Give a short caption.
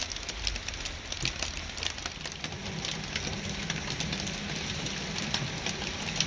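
Light rain falling, with many small drops ticking close by over a steady hiss.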